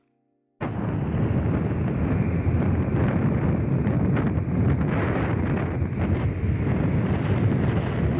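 Wind blasting across the microphone of a moving motorcycle: a loud, steady roar mixed with the bike's running and road noise. It starts abruptly about half a second in.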